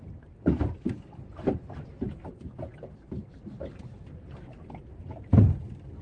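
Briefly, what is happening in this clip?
Choppy water slapping against the hull of a small boat, with irregular knocks and splashes of varying strength.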